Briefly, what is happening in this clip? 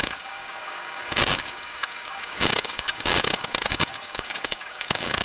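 Thin wooden strips being picked up, slid and set down on a plywood board and wooden bench: scattered light clacks and brief scraping rustles.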